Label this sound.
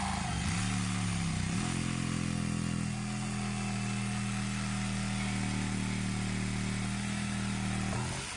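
reciprocating saw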